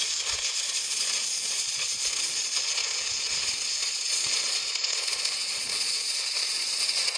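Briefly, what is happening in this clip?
Stick (shielded metal arc) welding arc from a SUZUKID IMAX80 welder.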